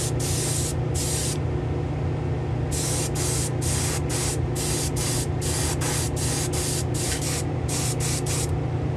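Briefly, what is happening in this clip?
Airbrush spraying liquid chrome paint in many short trigger bursts of hiss, grouped in runs with brief pauses between, over a steady low hum.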